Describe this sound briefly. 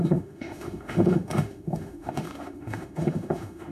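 Spatula stirring thick cake batter with walnuts in a glass bowl: irregular knocks and scrapes against the glass, one sharper knock early.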